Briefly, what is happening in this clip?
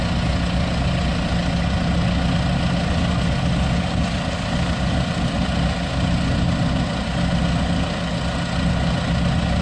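Diesel farm tractor engine running steadily while it works through a flooded rice paddy.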